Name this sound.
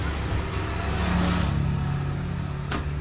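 vehicle engine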